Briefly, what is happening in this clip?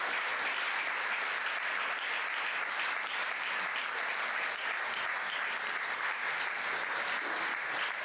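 Concert audience applauding: steady, dense clapping with no pause.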